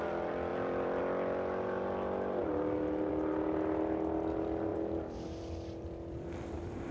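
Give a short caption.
V8 engines of a Chrysler 300 SRT8 and a Jeep Grand Cherokee Trackhawk held at steady revs on the drag-strip start line.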